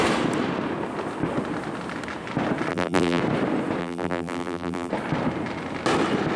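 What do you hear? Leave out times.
Fireworks going off.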